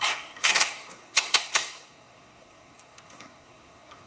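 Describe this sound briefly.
Ratchet wrench and metal tools clicking and clanking at a battery terminal as the cable clamp is tightened.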